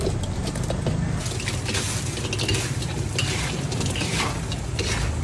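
Fried banana rolls tumbling from a metal bowl into a large wok of hot sauce, then tossed with two wooden spatulas: repeated scraping and knocking against the wok with a light sizzle, over a steady low hum.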